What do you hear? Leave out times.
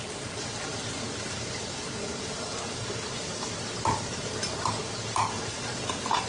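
Kitchen scissors cutting fish.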